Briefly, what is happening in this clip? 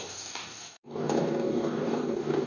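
Fish frying in oil in a wok, a soft sizzle.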